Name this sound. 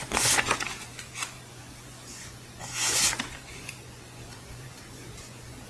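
paper money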